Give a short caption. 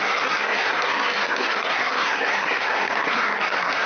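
Audience applauding steadily, sustained clapping for an award recipient as she is called up.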